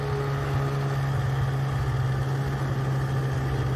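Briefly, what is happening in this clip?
Snowmobile engine running steadily as it tows inner tubes through snow. Its pitch drops and rises again a few times as the throttle eases and opens.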